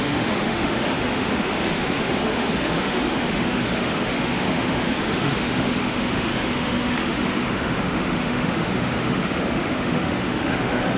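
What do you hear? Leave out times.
Hot air rework gun blowing steadily, a constant rushing hiss with a faint low hum underneath, as it heats the solder pads of a surface-mount LED being replaced on an LED display module.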